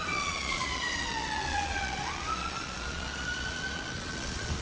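Emergency vehicle siren wailing: a single tone that slides slowly down for about two seconds, sweeps quickly back up, holds, then fades away near the end, over a low rumble of city traffic.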